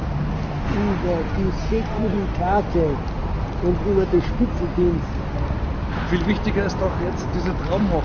munich - bookstreet
bookseller, street, munich, yellowpress, coins